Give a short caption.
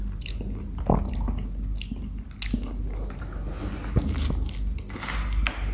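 Close-miked eating of ice cream with a metal spoon: wet chewing and mouth sounds, with sharp clicks of the spoon against the plastic tub.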